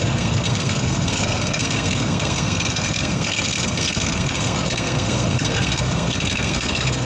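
Engine and road noise of a moving vehicle, heard from inside by an open window: a steady low hum under a rushing hiss of wind and tyres.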